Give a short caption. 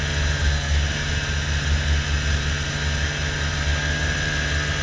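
Arctic Cat Bearcat XT 570 two-stroke snowmobile running steadily at trail-riding speed, heard from the sled itself.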